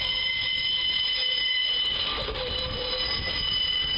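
A passenger train moving through a station, with several steady high-pitched squealing tones over a low rumble. The rumble grows louder about halfway in.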